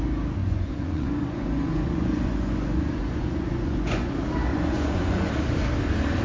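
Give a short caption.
Steady low engine rumble.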